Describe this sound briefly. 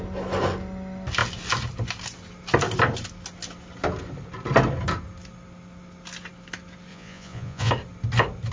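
Kitchen knife cutting vegetables on a wooden cutting board: runs of quick strokes, with a few short pauses.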